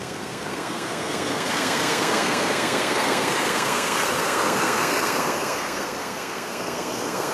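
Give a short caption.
Ocean surf: small waves breaking and washing up a sandy beach.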